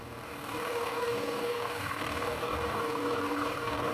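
Axminster Trade scroll saw running, its blade cutting through a thick block of timber with a steady hum and rasp. The sound gets louder under a second in and then holds steady.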